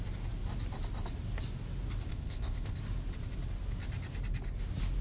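Pencil-top eraser rubbing on drawing paper in a few short strokes, faint, the clearest about one and a half seconds in and two more near the end.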